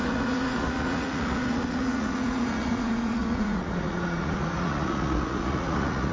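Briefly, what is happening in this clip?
Sport motorcycle engine running at steady cruising revs under a steady rush of wind.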